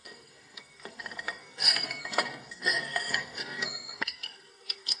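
Metal clinking and scraping as an LT-10M lathe spindle, with its gears, is slid by hand into the headstock bore. The clinks are loudest in the middle, and two sharp clicks follow about five seconds in.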